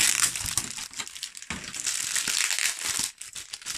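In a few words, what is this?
plastic packaging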